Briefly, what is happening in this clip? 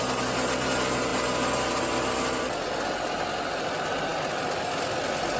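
Fendt Vario 930 tractor's engine running steadily as it drives over a silage clamp, pushing and spreading chopped maize with a Holaras leveller.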